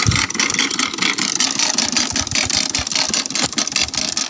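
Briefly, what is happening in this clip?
Push-type manual corn planter (wheeled jab seeder) rattling and clicking rapidly and evenly as its wheel turns and meters seed while pushed over tilled soil, fading steadily as it moves away.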